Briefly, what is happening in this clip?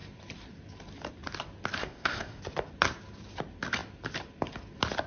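A deck of oracle cards being shuffled by hand.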